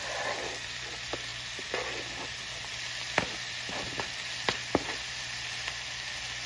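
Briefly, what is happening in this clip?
Beef liver, onion and garlic frying in hot oil in a skillet, a steady sizzle. Scattered clicks and scrapes of a slotted spatula and wooden spoon against the pan as sliced tomatoes are added and stirred in.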